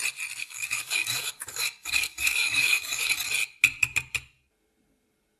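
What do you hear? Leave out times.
Wire whisk stirring dry breadcrumbs around a plate.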